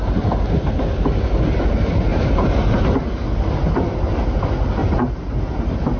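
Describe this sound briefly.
Narrow-gauge steam train running along the line: a steady rumble with the irregular clatter of the wheels on the rails.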